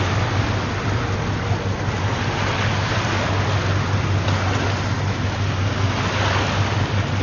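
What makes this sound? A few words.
waves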